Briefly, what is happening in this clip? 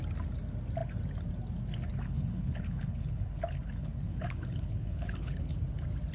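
Water trickling and splashing in small drips as a newborn baby monkey is washed by hand, over a steady low rumble.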